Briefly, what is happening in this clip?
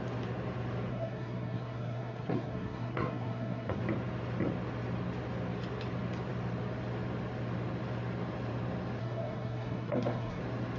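Metal spatulas knocking a few times on a rolled-ice-cream cold plate.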